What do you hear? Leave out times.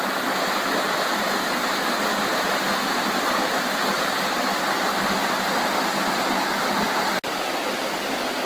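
Small waterfall pouring into a rock pool: a steady, even rush of falling water.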